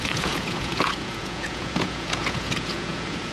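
Cut vegetable pieces (onion, zucchini, mushroom) being handled and dropped into a plastic bowl: a few scattered light taps and clicks, the sharpest about a second in, over a steady background hiss.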